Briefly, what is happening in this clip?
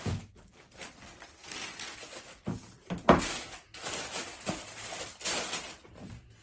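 Tissue paper rustling and crinkling in a cardboard shoebox as a sneaker is unwrapped and lifted out, in repeated swishes.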